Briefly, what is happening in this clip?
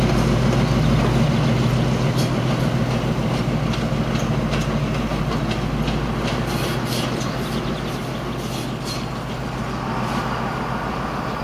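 Diesel locomotive engines running with a steady deep drone.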